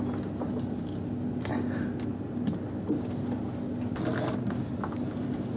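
Handling and wiping noises from cleaning a desk microphone and its stand with a cloth: soft rubbing with a few small knocks and clicks, over a steady low hum.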